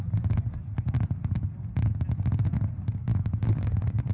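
Fireworks display: aerial shells bursting in a rapid, irregular string of bangs and crackles, many a second, over a steady low rumble.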